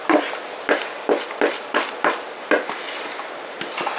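A wooden spoon knocking against a plastic mixing bowl as cake batter is scraped out into a pan. About three sharp taps a second, fading out near the end.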